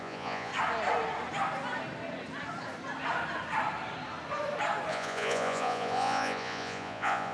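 A Sheltie barking and yipping repeatedly, in short high calls, while it runs an agility course, with voices behind.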